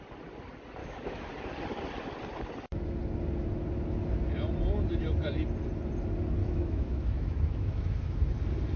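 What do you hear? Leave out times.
Inside a motorhome cab driving on a wet highway: a steady low rumble of engine and tyre noise with a faint hum.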